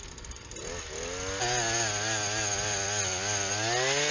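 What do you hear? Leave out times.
Small gas engine of a one-man earth auger running at speed as the bit bores into dry, hard ground.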